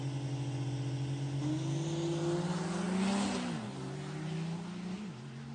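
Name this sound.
diesel pickup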